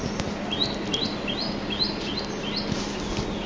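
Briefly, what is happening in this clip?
A small bird chirping in short, sharp, high notes.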